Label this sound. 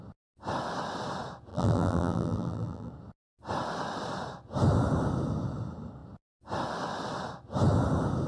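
breathing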